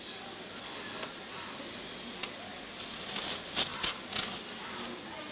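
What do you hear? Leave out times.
Kitchen knife cutting into and peeling a whole apple held in the hand.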